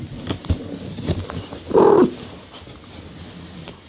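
Ginger mother cat gives one short, loud call about two seconds in, while her newborn kittens shuffle softly against her as they nurse.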